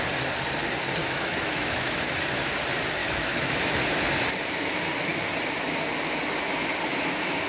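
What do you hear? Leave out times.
Lionel O-gauge model trains running on three-rail metal track: a steady rumble and clatter of wheels and motors.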